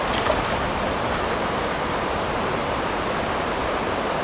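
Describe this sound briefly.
River running fast over a stony bed, a steady rush of water.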